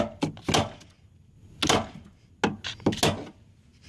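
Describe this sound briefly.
About a dozen sharp metal knocks in irregular groups of two or three: a hammer striking a flathead screwdriver wedged against a worn door hinge bushing, prying it off the hinge.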